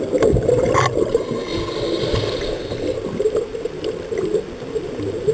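Scuba regulator exhaust bubbles gurgling, heard underwater, with a sharp click about a second in.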